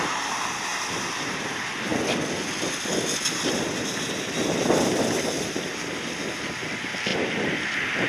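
Strong gusty wind rumbling on the microphone, surging and easing every second or two, over a steady hiss of jet engine noise from an airliner on the ground.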